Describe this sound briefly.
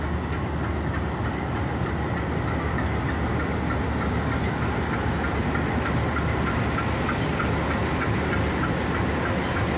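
Twin WDM3A diesel locomotives with ALCo engines give a steady low drone.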